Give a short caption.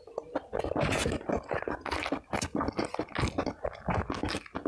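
A person chewing and crunching food close to the microphones, eating rice with spicy chicken necks, tofu, eggplant and raw cucumber by hand. Quick crisp crunches and wet mouth sounds follow one another closely.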